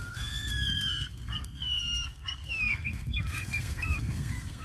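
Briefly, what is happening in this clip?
Waterfowl calling at the water's edge: a string of short pitched calls, some gliding up or down early on and quicker, shorter notes later.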